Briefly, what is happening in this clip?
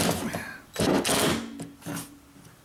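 DeWalt cordless impact driver driving a screw through ceiling drywall into a plywood nailer. It runs in two spurts.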